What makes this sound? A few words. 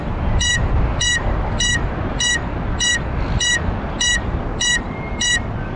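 drone buzzer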